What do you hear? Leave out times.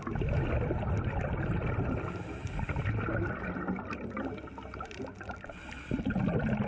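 Scuba diver's exhaled air bubbling out of the regulator underwater, close to the microphone, in two long bubbling stretches.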